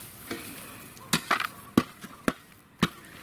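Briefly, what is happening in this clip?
Metal garden spade digging potatoes.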